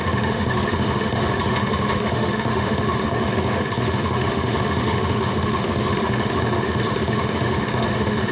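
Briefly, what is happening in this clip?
Antique lamp fan's hot-air engine running steadily, its crank and piston making a fast, even clatter over the whir of the spinning fan blades.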